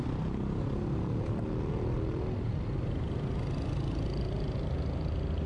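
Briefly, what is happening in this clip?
Motor scooter being ridden along a road: steady engine and road noise with no break.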